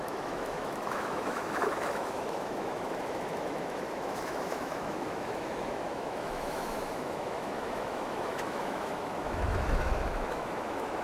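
Steady rush of stream water pouring over a rocky riffle and shoals, with a brief low rumble near the end.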